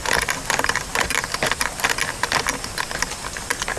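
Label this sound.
rustling twigs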